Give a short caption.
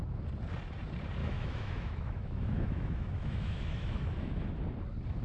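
Wind buffeting the microphone of a skier moving downhill.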